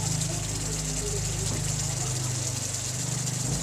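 Steady low electrical hum of an induction cooktop running under the wok, with a faint high hiss of coconut milk simmering.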